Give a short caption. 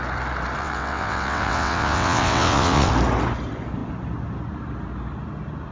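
A wide-load escort car drives past close by.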